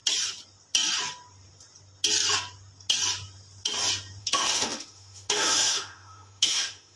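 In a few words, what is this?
spatula and wok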